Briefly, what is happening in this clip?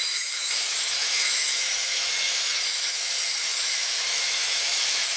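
Angle grinder spinning up with a rising whine.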